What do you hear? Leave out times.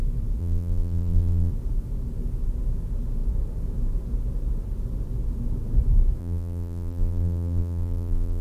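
Steady low rumble of a car's engine and tyres on the road, heard from inside the cabin while driving at moderate speed.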